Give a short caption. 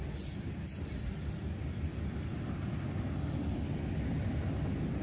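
Long coal train of steel hopper cars rolling past at close range, with a steady heavy rumble and rattle of wheels on the rails.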